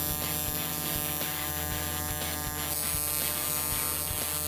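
Steady buzz of an AC TIG welding arc on aluminum from a Miller Dynasty welder running at about 100 amps, with light, irregular crackles.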